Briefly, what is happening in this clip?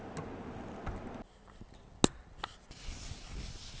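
An IWC automatic chronograph being assembled: crackling handling noise.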